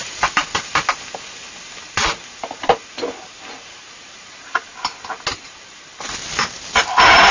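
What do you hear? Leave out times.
Chicken pieces sizzling in a hot wok as they are tossed with a metal wok spatula.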